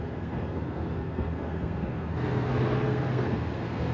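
Tugboat diesel engines running with a low, steady drone. A rushing hiss joins about two and a half seconds in, and the sound gets slightly louder.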